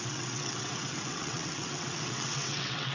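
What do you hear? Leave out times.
Diesel-electric freight locomotive running past at close range.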